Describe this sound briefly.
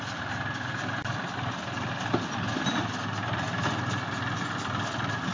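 New Holland diesel tractor running steadily as it pulls a Kartar Speed Baler working through dry straw.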